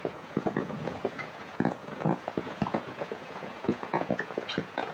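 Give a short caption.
Rain coming down in large, scattered drops.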